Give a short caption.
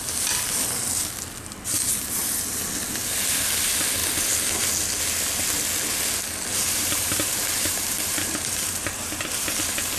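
Thick pork rind sizzling loudly on a hot rebar grill under a flat steel press.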